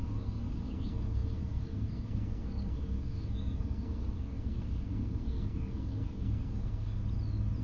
heinerscheid, hupperdange, wind energy plant
At a wind mill of the new wind energy plant in the corn fields north of Heinerscheid. The sound of the generator and the inner mechanic of the metal wind mill tower. Sometimes audible the soft sound of the moving wind mill wings.
Heinerscheid, Hupperdange, Windenergiepark
Bei einer Windmühle des neuen Windenergieparks in den Kornfeldern nördlich von Heinerscheid. Das Geräusch des Generators und die innere Mechanik des metallenen Windmühlenturms. Ab und zu ist der leise Ton der sich bewegenden Windmühlenflügel zu hören.
Heinerscheid, Hupperdange, ferme éolienne
Le moulin de la nouvelle ferme éolienne dans le champ de maïs au nord de Heinerscheid. Le bruit du générateur et de la mécanique interne du mât métallique de l’éolienne. Parfois audible, le faible son des pales de l’éolienne qui tournent.
Project - Klangraum Our - topographic field recordings, sound objects and social ambiencess
Heinerscheid, Luxembourg, 11 July 2011, 00:17